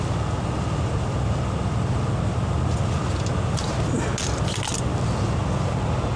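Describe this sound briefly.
Steady low background hum.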